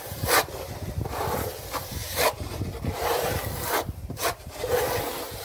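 Plastering work on a wall: irregular rubbing and scraping strokes with a few sharper scrapes, over a low rumble.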